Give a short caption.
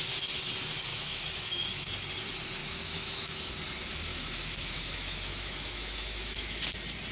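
Model train running on the track: a steady motor hum and hiss with the clatter of wheels on rail.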